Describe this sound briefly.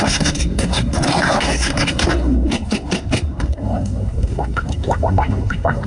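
A metal fork scraping and clinking around an aluminium pot of flour as it is stirred.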